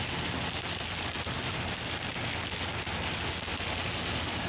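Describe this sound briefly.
Bicycle tyres rolling over a sandy gravel road, a steady crackling crunch with wind rumble underneath.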